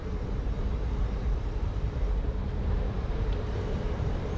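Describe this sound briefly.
Steady street traffic and road noise heard from a moving bicycle, with wind rumbling on the camera microphone.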